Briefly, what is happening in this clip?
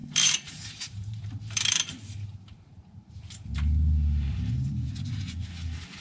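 Hydraulic oil draining from a tractor's drain plugs into a plastic drain pan, with scattered clicks and clinks of a wrench working the plugs.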